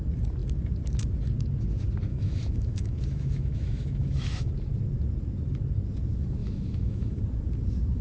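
Low, steady background rumble, with a few faint clicks and a short soft hiss about four seconds in.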